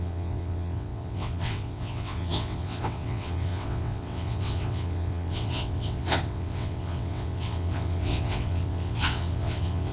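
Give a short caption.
A raccoon's claws scratching and scrabbling at the rope-wrapped posts of a cat scratcher: irregular scratchy scrapes and clicks.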